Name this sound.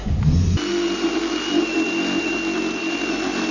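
power tool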